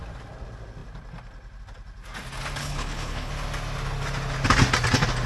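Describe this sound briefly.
Engine of a snow-plowing vehicle running.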